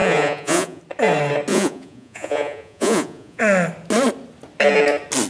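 A child making short, silly vocal mouth noises into a plastic toy microphone, about two a second, each a quick slide in pitch.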